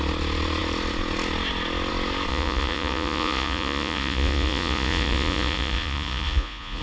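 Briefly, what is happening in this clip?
Off-road motorcycle engine running under way on a rough dirt track.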